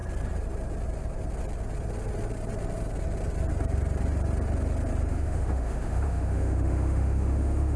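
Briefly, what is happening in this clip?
Riding a BMW R 1200 RT motorcycle: a steady low rumble of wind on the microphone, with the bike's boxer twin engine running underneath.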